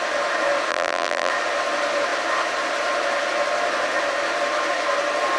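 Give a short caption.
Horizontal boring mill turning a 1 5/8-inch boring bar at about 70 RPM while a brazed carbide tool takes a hand-fed facing cut on a connecting rod.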